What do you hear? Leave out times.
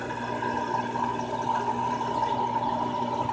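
Aquarium aeration running: a steady bubbling and trickle of water over a constant hum.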